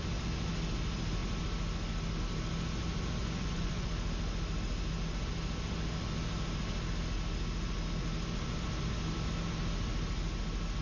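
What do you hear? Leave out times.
Helicopter in flight: steady rotor and engine noise, with a faint high whine held through it.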